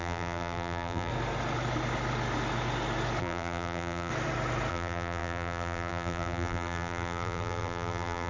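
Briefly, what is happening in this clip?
Grapple truck's engine running steadily to power its hydraulic boom.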